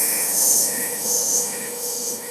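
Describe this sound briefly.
Gravity-feed airbrush spraying paint.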